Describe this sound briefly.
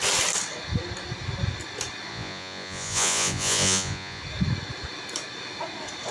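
Carriage of a Brother single-bed knitting machine pushed by hand across the needle bed.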